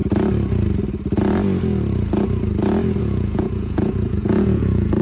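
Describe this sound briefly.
KTM Duke 200's single-cylinder engine revved again and again in quick throttle blips through a duplicate Akrapovic slip-on exhaust with its dB killer fitted.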